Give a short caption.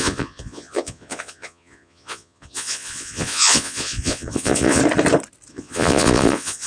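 Cardboard box and plastic packing being handled during unboxing.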